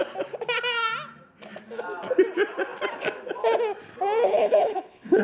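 Baby laughing in repeated bursts while being tickled, with a high, wavering squeal about half a second in.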